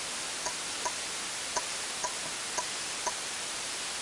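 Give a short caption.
Paintball gunfire.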